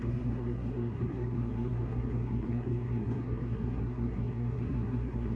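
Steady low mechanical hum with a few constant low tones and no change.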